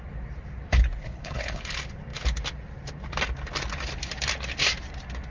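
Clear plastic packaging bag crinkling and rustling in the hands, with one sharp knock about half a second in, over a steady low rumble.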